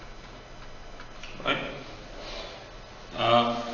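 Pen writing on paper, giving faint scratches and ticks. Two brief wordless vocal sounds from the writer come partway through, the second one louder, near the end.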